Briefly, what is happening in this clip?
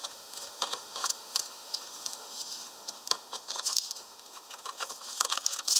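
European greenfinches pecking at peanuts through a mesh feeder bag: a steady run of quick, irregular clicks and taps.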